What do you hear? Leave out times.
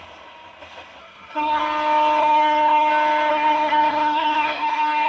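WAP-5 electric locomotive's air horn.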